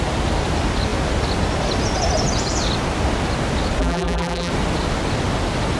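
Woodland ambience: a steady low background hiss and rumble, with a short burst of high bird chirps about two seconds in and a few faint single chirps after it.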